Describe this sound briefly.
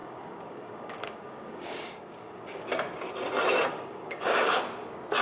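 A steel bar slid back and forth along a welded steel rail, a string of irregular metal scraping strokes.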